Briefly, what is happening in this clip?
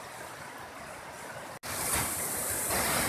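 Steady rush of a swollen, muddy river in flood, with gusts of wind on the microphone.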